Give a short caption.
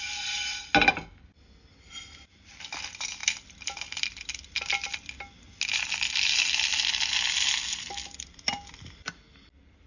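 Whole dry-roasted spices (coriander seeds, cumin, cloves, dried red chillies) rattling and clinking in a nonstick pan.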